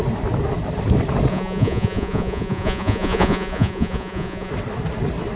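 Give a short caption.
Yesvantpur–Puri Garib Rath Express rolling along, heard from on board: a steady rumble of wheels on rails with scattered clicks of the rail joints.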